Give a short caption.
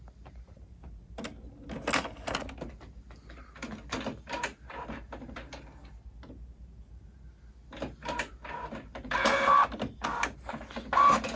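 Canon PIXMA MG6220 inkjet printer printing a colour test page. It clicks and whirs as it starts up.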